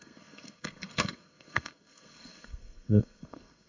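Light clicks and rustles of fishing line being handled and pulled up by hand from an ice-fishing hole, with a brief grunt-like voice sound about three seconds in.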